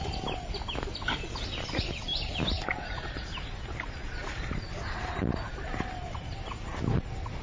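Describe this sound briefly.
Outdoor ambience: a rapid series of short high bird chirps for most of the time, with faint low clucking calls.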